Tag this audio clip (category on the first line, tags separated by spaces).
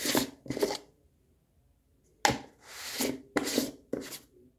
Sound effects > Objects / House appliances
lid screw unscrew foley cooling-pads top medicated Phone-recording